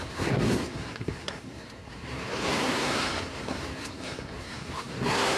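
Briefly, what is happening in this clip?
Rustling and scuffing handling noise from a tarp being pitched, coming in uneven swells with a few sharp knocks.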